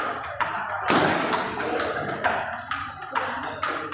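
Table tennis rally: the ball clicking sharply off the bats and the table in turn, several hits at an uneven pace.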